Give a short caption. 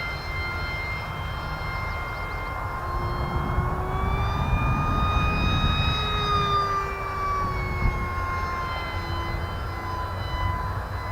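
High-pitched whine of the HobbyKing PrimeJet Pro's electric motor and propeller, flying on a 4S battery.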